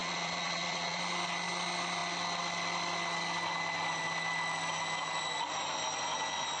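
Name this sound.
blender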